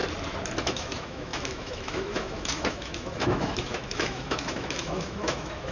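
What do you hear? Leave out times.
Irregular sharp clicks and snaps from a round of teer archery.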